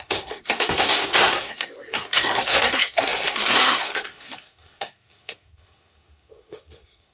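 Brown paper takeaway bag being handled and crumpled, a dense crackling rustle for about four seconds, followed by a few faint ticks.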